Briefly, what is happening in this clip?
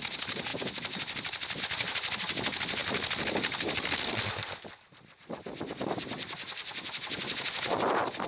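Large kolecer, a wooden wind-driven propeller on a bamboo pole, spinning fast and giving a loud rumbling whir with a rapid, even pulse from its blade.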